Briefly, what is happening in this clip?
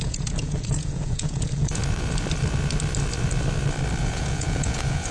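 Fire crackling, with scattered sharp pops and snaps over a steady low rumble; the crackle is like that of a log burning in a fireplace.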